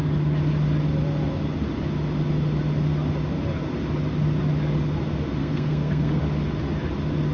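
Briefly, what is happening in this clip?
Boeing 737-800 cabin noise during taxi: the jet engines' steady drone with a low hum and rumble, heard through the cabin.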